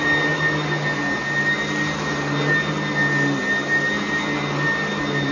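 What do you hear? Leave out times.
Carpet-cleaning vacuum motor running steadily, with a constant high whine over a low hum.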